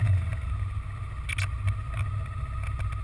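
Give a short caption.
Honda XR650L's single-cylinder engine running steadily at cruising speed.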